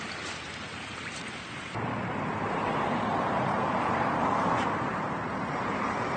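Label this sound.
rain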